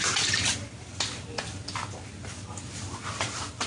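Thayer's witch hazel being splashed into the hands and patted onto freshly shaved skin: a cluster of soft wet pats and clicks in the first second, then a few faint scattered taps.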